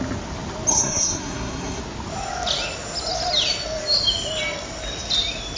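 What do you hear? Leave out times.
Birds calling in the open: two short high falling chirps.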